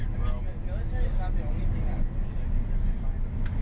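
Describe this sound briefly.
Steady low drone of a bus's engine and tyres, heard from inside the cabin as it drives along, with faint voices of passengers talking.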